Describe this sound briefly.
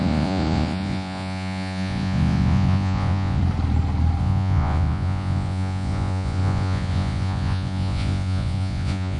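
Morris Minor's A-series engine running with a steady low beat.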